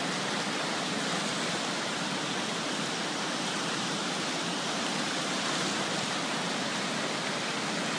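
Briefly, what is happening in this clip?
Rapids of Cato Falls on the Manitowoc River rushing at moderate-to-high flow.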